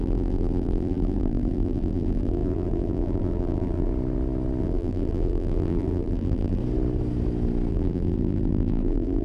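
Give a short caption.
Yamaha R15M's single-cylinder engine running through an SC Project aftermarket exhaust while riding.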